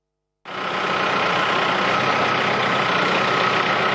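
Backhoe loader's diesel engine running steadily, with a steady high-pitched whine over it; it starts about half a second in after a brief silence.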